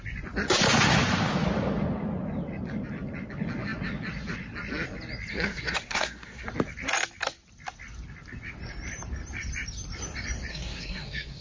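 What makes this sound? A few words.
rifle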